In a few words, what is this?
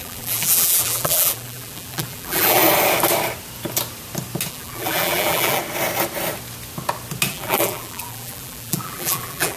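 scissors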